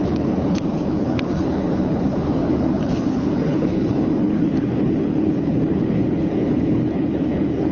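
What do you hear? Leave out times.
Steady cabin roar of a Boeing 737-800 in its climb after takeoff, heard from a window seat: the CFM56-7B turbofans and rushing airflow.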